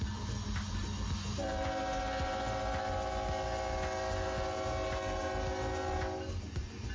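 CSX diesel freight locomotives passing close by with a heavy low rumble. About one and a half seconds in, the lead locomotive's air horn sounds one long blast of several notes at once, lasting about five seconds.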